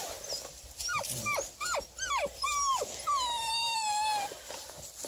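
Beagle puppies yelping and whining: a quick run of short, high yelps that drop sharply in pitch, then one longer whine of about a second.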